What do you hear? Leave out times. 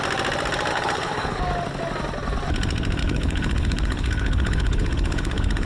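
Two-wheel walking tractor's single-cylinder diesel engine chugging steadily as it pulls a loaded trailer.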